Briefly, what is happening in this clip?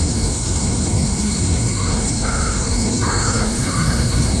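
Crows cawing several times in short calls, over a steady high-pitched drone of summer cicadas.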